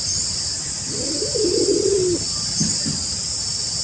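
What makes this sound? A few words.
bird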